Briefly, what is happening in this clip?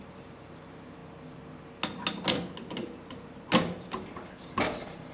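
A click.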